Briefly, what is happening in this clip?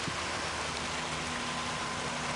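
Motorboat running at speed on open sea: a steady rush of wind and water spray over the engine's low drone.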